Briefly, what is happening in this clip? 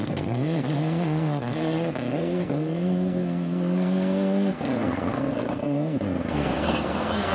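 Rally car engines revving hard, the pitch climbing and falling sharply again and again through gear changes and lifts in the corners.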